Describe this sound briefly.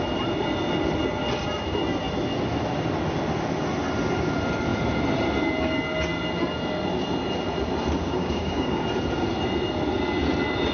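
Alstom Citadis tram running slowly through a track curve, its wheel noise carrying several high steady tones of wheel squeal and motor whine.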